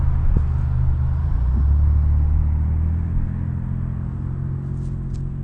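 Low, steady engine rumble from a motor vehicle, slowly fading.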